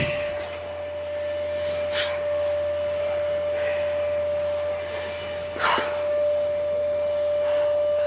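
A lifter's forceful breathing through pursed lips as she braces under a barbell to press it, close on a clip-on microphone, with sharp blows near the start and twice more. A steady high hum sits underneath.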